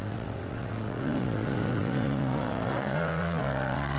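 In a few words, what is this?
pit bike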